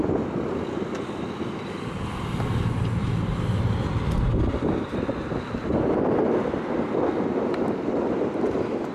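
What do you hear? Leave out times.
Vehicles passing by one after another, the sound swelling and fading several times.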